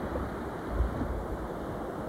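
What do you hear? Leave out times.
Snowstorm wind rushing steadily, with a few low thumps of gusts buffeting the microphone.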